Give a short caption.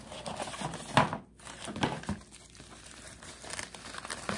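Plastic packaging crinkling and rustling as it is handled and pulled open, with a padded plastic wrap being removed from a radio, punctuated by a few sharper, louder crackles or rips.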